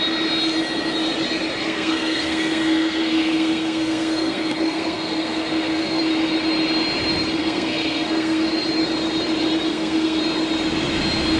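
Jet engines of a twin-engine Airbus airliner taxiing: a steady jet rush with a constant low hum, growing slowly louder toward the end.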